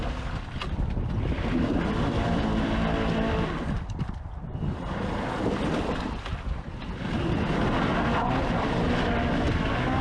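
Hecht 59399 electric ATV's motor whining under load as its wheels slip on ice, with short lulls around three and a half and six and a half seconds in. Wind noise on the microphone runs underneath.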